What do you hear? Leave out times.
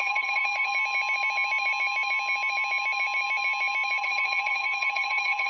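NOAA Weather Radio alert tones through SAME weather alert radios.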